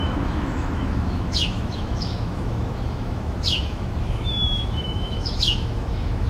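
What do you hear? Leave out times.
Outdoor summer ambience.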